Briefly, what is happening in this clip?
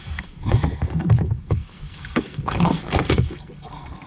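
Irregular knocks, bumps and rustling from gear being handled on a jet ski as a snapper is brought to the landing net.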